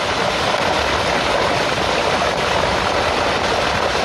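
Water gushing from inlet pipes into a trout-farm pond, a steady splashing rush. A single brief click about a second in.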